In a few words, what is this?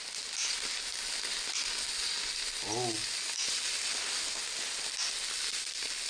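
grilling food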